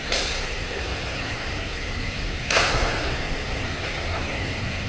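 Two sharp badminton racket strikes on a shuttlecock, about two and a half seconds apart, each ringing briefly in the echoing sports hall, over a steady hum of hall noise.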